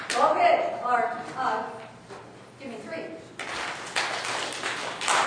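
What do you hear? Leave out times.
Voices in a large room, broken by sharp taps and claps.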